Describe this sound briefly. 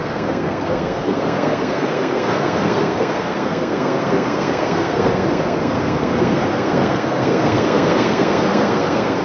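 Rushing, splashing water of spray and wake, with wind buffeting the microphone.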